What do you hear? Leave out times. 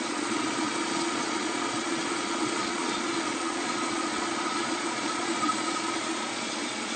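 Vitamix 5200 blender running continuously, churning a thick frozen-fruit smoothie while the tamper pushes the mix down into the blades.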